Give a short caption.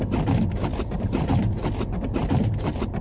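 Low rumble inside a car driving on a snowy road, with many small uneven knocks throughout.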